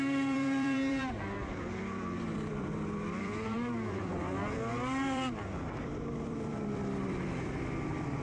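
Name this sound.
snowmobile engine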